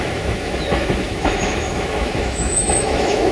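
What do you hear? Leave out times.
Domestic turkeys calling softly.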